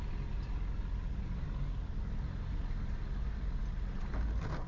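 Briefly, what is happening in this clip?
Steady low engine and road rumble heard from inside an SUV's cabin as it drives along a rough dirt track, with a couple of faint clicks.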